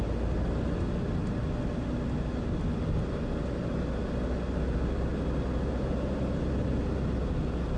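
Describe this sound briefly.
Car driving along a country road, heard from inside the cabin: a steady drone of engine and tyre noise, with the engine note shifting slightly now and then.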